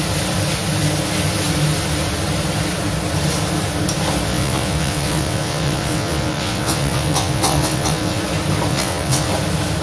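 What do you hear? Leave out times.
Onion-tomato masala sizzling as it fries in a steel kadai on medium flame, stirred and scraped with a metal spatula that clicks against the pan now and then.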